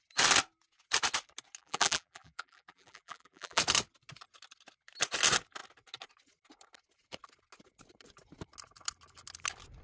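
Cordless impact driver with a Torx T30 bit, run in five short bursts to crack loose the bolts on an engine oil cooler, followed by faint handling noises near the end.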